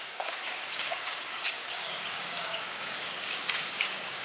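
A small open wood fire being tended by hand, with faint, scattered crackles and ticks.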